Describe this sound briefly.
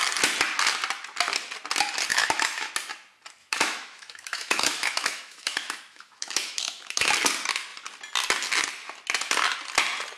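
Brittle plastic of a vintage kit model toy car cracking and crunching under Timberland boots, in runs of many sharp snaps as the boots grind and stomp on the pieces against a board.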